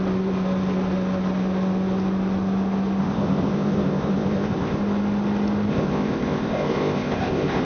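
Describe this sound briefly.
Renault Clio's engine heard from inside the cabin.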